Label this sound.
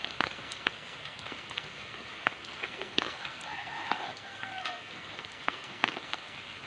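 rooster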